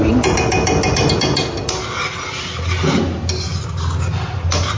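Metal spoon stirring pasta in a thick white sauce in a stainless steel pan, scraping and clicking against the pan, with a quick run of clicks in the first couple of seconds and a few more near the end.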